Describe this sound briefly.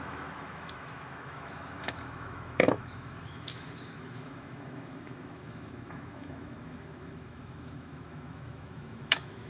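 Clicks of small parts handled while a two-stroke generator carburetor is taken apart: three sharp clicks.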